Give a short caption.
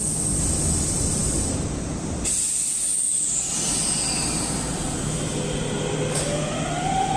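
Enshū Railway 2000-series electric train pulling away from the platform.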